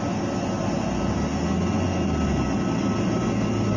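Steady airport-ramp machinery noise during aircraft refuelling: a continuous jet-like whine with thin steady tones over a low engine rumble. The rumble swells from about a second in.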